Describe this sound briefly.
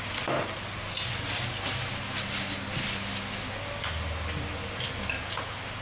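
Tabletop mealtime handling noises.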